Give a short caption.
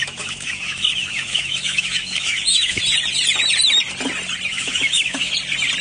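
A large flock of 12-day-old broiler chicks peeping continuously, many voices at once in a dense, unbroken chorus. A low steady hum runs underneath.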